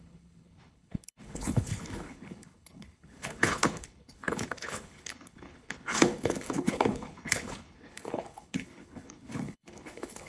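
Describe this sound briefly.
Plastic bag and crumpled packing paper crinkling and rustling in irregular bursts as a leather handbag is unpacked from a cardboard box and slid out of its plastic wrap.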